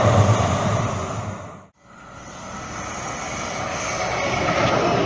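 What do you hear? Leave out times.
A light-rail train running past on the adjacent track.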